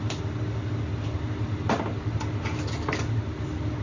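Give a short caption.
Steady low hum and rumble of a gas burner heating a covered wok of steaming water. A few scattered sharp clicks and knocks break in.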